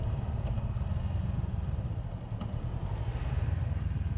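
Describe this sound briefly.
Honda 400X's parallel-twin engine running while riding.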